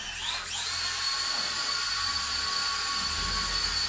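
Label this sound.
robot vacuum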